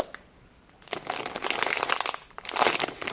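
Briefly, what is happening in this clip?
Thin clear plastic bag crinkling softly in irregular bursts as the squishy foam toy inside it is squeezed and turned in the hands, with brief quiet gaps between handlings.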